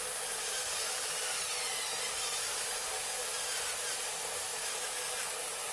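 Pepper mill grinding black peppercorns, a steady grinding.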